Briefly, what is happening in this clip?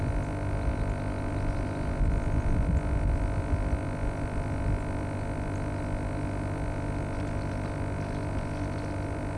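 Steady hum made of several fixed tones.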